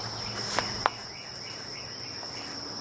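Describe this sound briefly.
Steady high-pitched drone of insects in the woods.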